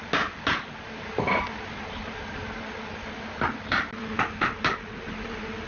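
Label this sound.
knocking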